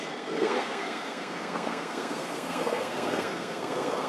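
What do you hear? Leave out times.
Steady rushing outdoor background noise.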